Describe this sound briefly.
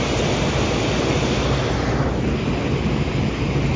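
Steady rushing noise of wind buffeting the microphone, with a low rumble underneath.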